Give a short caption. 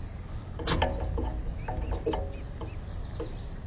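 Birds chirping and calling in short high notes over steady background noise.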